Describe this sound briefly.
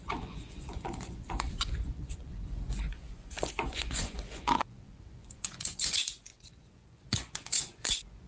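Hand tools worked on electrical cable at a workbench: a knife cutting the rubber sheath of a multicore cable, with handling rustles and light clicks.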